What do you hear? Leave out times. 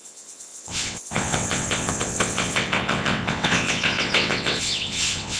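Small hand tools working clay and miniature bricks.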